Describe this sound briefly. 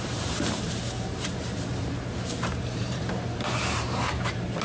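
Hands rubbing and brushing across stiff shiny vinyl wallcovering.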